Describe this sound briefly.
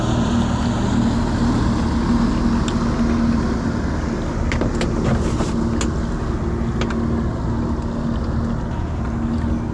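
Electric trolling motor running on spot lock to hold the boat in place against the drift, a steady hum whose pitch shifts slowly as it adjusts thrust. A few short clicks and knocks of handling.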